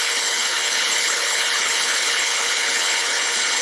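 Hair dryer running steadily: a thin, even hiss with faint steady tones, heard without its low end.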